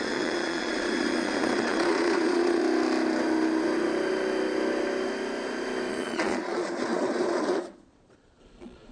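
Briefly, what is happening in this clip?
Cordless drill boring through sheet metal to make holes for pop rivets.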